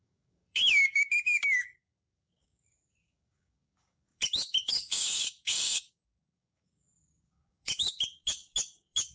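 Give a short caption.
Orange-headed thrush (anis merah) singing.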